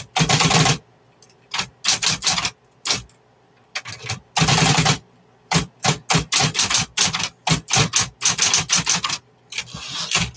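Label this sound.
typewriter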